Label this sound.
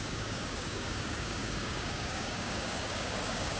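stream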